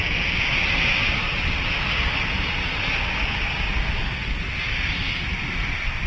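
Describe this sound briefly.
Snowstorm wind buffeting an outdoor microphone: a low, steady rumble under a hiss.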